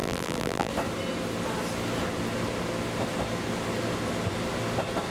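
JR 211 series 3000 electric train running between stations, heard from inside the leading car: a steady running hum with several low tones over a wash of rolling noise, and occasional faint clicks.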